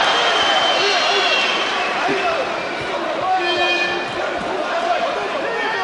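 Boxing arena crowd noise of shouting and cheering, loudest at the start and easing off, with high whistling tones twice.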